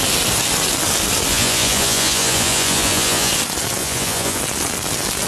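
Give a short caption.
Meat sizzling as it fries in hot oil on a flat griddle.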